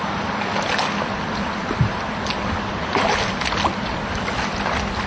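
Steady rush of a shallow river running over rocks, with a few brief sharp sounds near the middle.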